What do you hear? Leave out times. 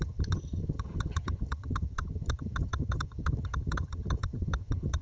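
Fast, dense crackling and scratching right against the microphone, as in ASMR ear triggers.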